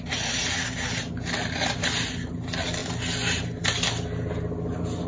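Scissors cutting through two layers of folded paper: a run of snipping, crunching cuts broken by short pauses about once a second as the blades reopen. A louder rustle of the paper being handled near the end.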